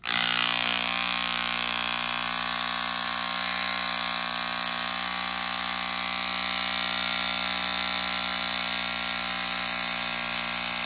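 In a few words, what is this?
massager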